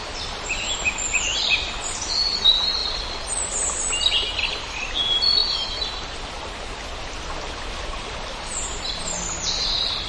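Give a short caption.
Small birds chirping and singing in short, scattered calls over a steady background hiss.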